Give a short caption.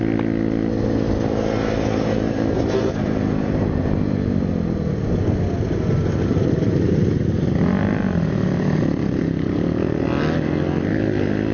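Dirt bike engine running under way, heard from the rider's own machine.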